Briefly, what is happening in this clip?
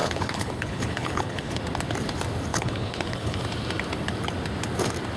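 Double-stack container freight train rolling past on an elevated bridge: a steady low rumble with scattered sharp clicks and clanks from the wheels and cars.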